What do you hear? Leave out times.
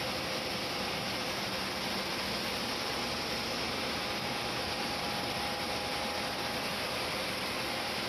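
Steady, even noise of a high-power TV transmitter plant running: the cooling fans, blowers and coolant pumps of the transmitter and its air-cooled dummy load, with a couple of faint steady hum tones in it.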